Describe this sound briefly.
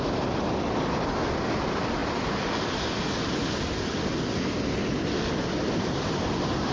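Ocean surf breaking and washing up a sandy beach, a steady roar of water that swells and eases as the waves come in, with wind buffeting the microphone.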